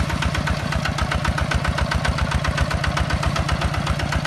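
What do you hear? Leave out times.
Single-cylinder diesel engine of a Hinota HG Gold 155 DI two-wheel walking tractor running steadily under load as it pulls a plough through dry soil, with an even, rapid chugging.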